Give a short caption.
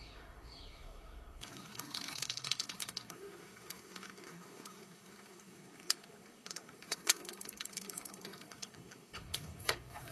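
Irregular small clicks and taps of metal levers and wooden parts being handled and fitted on a reed organ's keyboard-end linkage, over a low steady hum.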